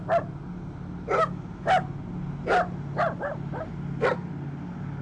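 A dog barking, about ten sharp barks at uneven intervals, over a steady low engine-like drone.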